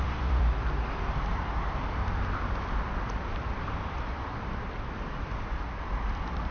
Stralauer Strasse, Berlin - walking
Sonopoetic paths Berlin